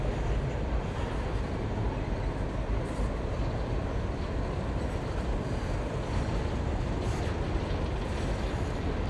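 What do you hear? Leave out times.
Freight train hopper wagons rolling past close by: a steady rumble of steel wheels on the rails, with repeated clicks as the wheels cross the rail joints.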